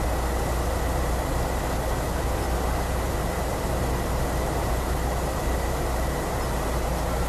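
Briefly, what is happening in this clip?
Steady background noise with a low hum and a faint thin high tone, unchanging throughout; no speech.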